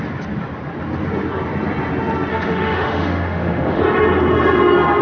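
A steady mechanical drone from an engine or motor, with a pitched hum that swells louder from about four seconds in.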